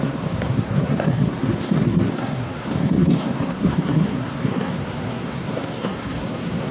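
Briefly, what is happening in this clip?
Footsteps of a small group of people walking on asphalt, an irregular run of light steps and clicks.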